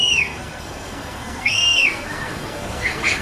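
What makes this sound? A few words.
child scream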